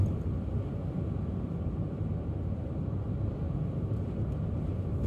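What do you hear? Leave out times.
A car driving along, with the steady low rumble of its engine and tyres on the road and a few light knocks along the way.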